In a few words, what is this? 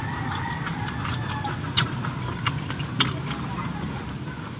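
chicken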